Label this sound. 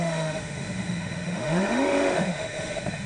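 jet ski engine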